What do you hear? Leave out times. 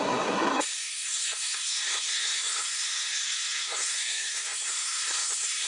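A V-belt-driven sanding wheel runs steadily while the wooden shaft of a sassafras canoe paddle is pressed against it and sanded.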